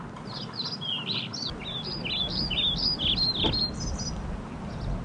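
A songbird singing a quick run of short, high chirps, many sliding down in pitch, starting about half a second in and ending about four and a half seconds in.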